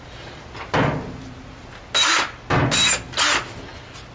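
A run of short scrapes and rubs, about seven in all, as a cordless drill and hands are handled against the sheet-metal back panel of an electric dryer. The drill's motor is not running.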